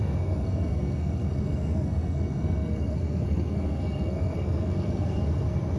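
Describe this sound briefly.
Steady cabin noise of an airliner descending to land, heard from inside the cabin: a loud, even rumble of engines and airflow, with a few faint steady whines above it.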